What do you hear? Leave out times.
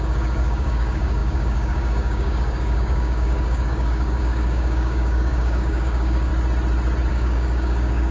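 Hürlimann tractor's diesel engine running steadily as it is driven down a steep road, a loud, even low drone heard from the driver's seat.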